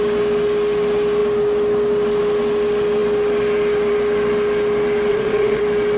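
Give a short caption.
Spindle sander running with a steady, pure-toned hum as its sanding tube sands a notch into a plywood workpiece.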